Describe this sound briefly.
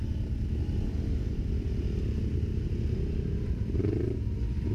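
UTV engine running steadily while the vehicle is driven, a constant low drone.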